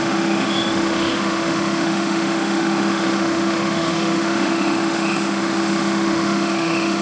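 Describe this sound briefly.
A steady mechanical hum over a hiss, from a motor or fan running.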